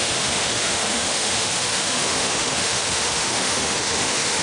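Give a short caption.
Waterfall plunging into a rock-walled pool: a loud, steady rush of falling water that never lets up.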